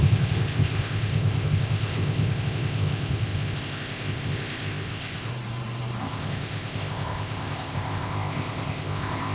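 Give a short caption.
Jensen Interceptor Mk II's Chrysler big-block V8 idling steadily, its exhaust steaming as it warms up from cold.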